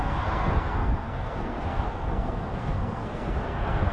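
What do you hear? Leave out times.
Wind buffeting the microphone: a steady low rumble.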